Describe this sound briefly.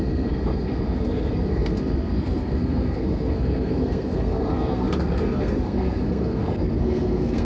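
Steady cabin rumble of an Airbus A320-family jet airliner taxiing on the ground, its engines at low thrust, with a few faint steady tones in the noise. Passengers' voices murmur faintly beneath it.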